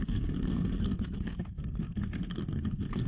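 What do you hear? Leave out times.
Steady loud rumble of wind and rolling noise on a handlebar-mounted camera as a bicycle is pulled fast over a dirt forest trail, the tyres and rattling bike giving a dense low noise without let-up.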